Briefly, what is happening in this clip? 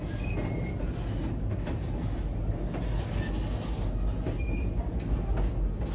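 Moving passenger train heard from the open platform between cars.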